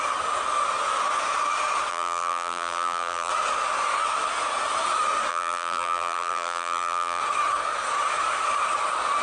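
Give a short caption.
Steady, dense chorus of a large flock of white laying hens clucking and squawking all at once.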